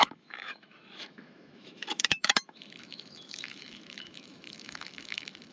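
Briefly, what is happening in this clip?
Ring-pull tin cans being opened by hand: sharp metallic clicks as the pull tabs break the seals, and short scraping tears as the lids peel back, several times over.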